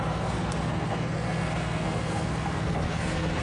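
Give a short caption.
A steady engine hum with wind buffeting the microphone.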